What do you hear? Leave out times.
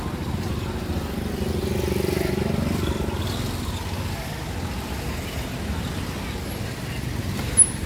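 Street ambience of motor scooters and motorbikes riding past, with indistinct voices of people around.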